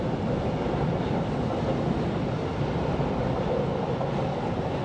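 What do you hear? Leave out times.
DB Class 232 diesel locomotive approaching and passing, hauling empty ballast hopper wagons.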